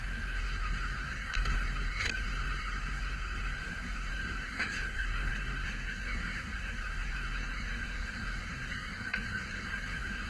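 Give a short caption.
ATV engine idling steadily.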